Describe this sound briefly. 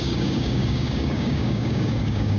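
Steady in-car noise while driving on a wet road: engine running and tyres on wet tarmac.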